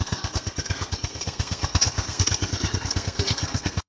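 A small engine running steadily nearby, its firing coming as rapid, even pulses about ten a second.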